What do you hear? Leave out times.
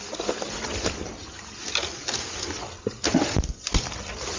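Footsteps through woodland undergrowth: leaves and grass rustling irregularly, with sharp twig snaps and knocks underfoot.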